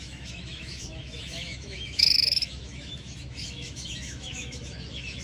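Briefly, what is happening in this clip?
Canary singing.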